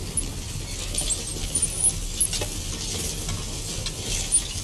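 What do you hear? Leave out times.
Light jingling and clinking of harness chains and the steel plough as a pair of draught horses plough a furrow, with scattered clicks over a steady low hum and crackle from an old film soundtrack.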